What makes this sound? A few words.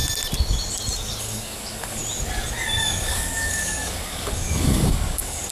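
wind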